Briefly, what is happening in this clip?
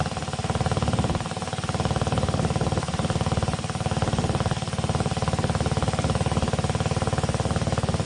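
Boat engine running steadily at a constant speed, with a low rumble beneath it.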